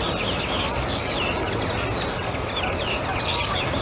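A flock of small finches twittering and chirping together: many short, overlapping calls, over a low steady background rumble.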